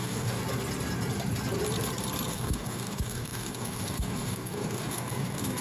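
Coin-pusher medal game: metal medals clicking and clinking on the pusher field over the steady hum of arcade machinery, with three low thumps between about two and a half and four seconds in.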